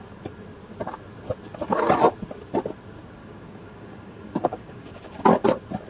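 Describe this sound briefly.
Scattered handling sounds at a cutting mat: sharp taps and clicks as a metal ruler and tailor's chalk are picked up, moved and set down, with fabric rustling between them.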